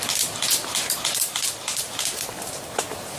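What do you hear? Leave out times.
Airsoft rifles firing.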